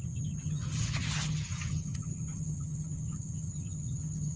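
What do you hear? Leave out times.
Low, steady rumble of wind on the microphone, with a thin, steady high-pitched drone of insects from the marsh reeds.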